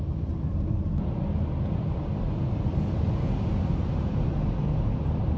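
Steady road and engine drone inside the cabin of a BMW X5M (E70) cruising at a constant speed, with its 4.4-litre twin-turbo V8 under light load.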